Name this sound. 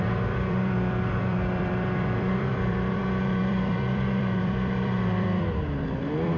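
snowmobile engine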